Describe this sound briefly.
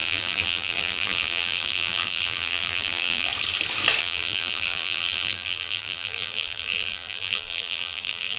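Food sizzling in a frying pan over a gas burner.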